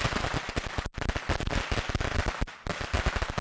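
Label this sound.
firecrackers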